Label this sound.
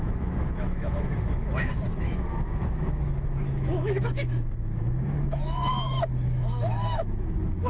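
car engine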